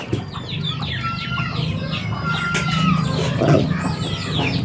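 Chickens clucking, with quick chirping calls throughout and one short, louder call about three and a half seconds in.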